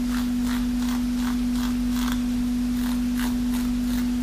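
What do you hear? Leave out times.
A steady hum held at one low pitch, with faint light clicks of long fingernails touching one another scattered over it.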